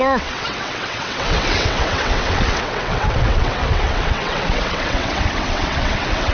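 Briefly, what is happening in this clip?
Shallow, rocky river rushing steadily over stones.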